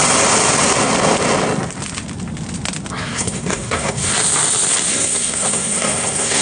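Firework fountain (a Zauberbox) hissing as it sprays sparks, with crackling pops. The hiss eases about one and a half seconds in, leaving mostly crackle, then surges back about four seconds in.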